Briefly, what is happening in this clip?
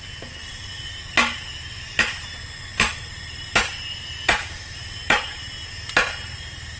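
A blade chopping into a thick green bamboo pole.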